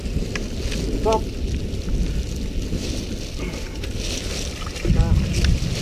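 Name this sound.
water splashing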